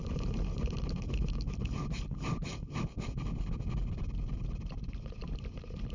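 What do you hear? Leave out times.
Close-miked ASMR 'helicopter' trigger: a loud, continuous rumbling with a scraping texture.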